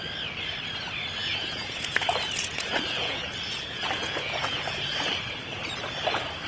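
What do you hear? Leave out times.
Many birds calling over one another in a dense, steady chatter of short high chirps, with a few sharp clicks now and then.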